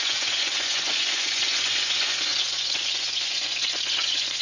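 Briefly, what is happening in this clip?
Breaded fish fillets sizzling in hot oil in a nonstick frying pan: a steady crackling hiss.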